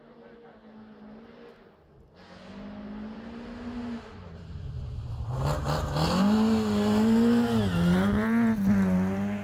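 Rally car engine approaching and then passing close and loud, its revs rising and dipping several times as it goes by.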